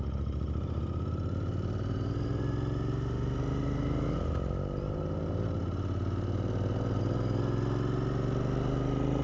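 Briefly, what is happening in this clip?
Royal Enfield Interceptor 650's parallel-twin engine under way, revs climbing through the gears.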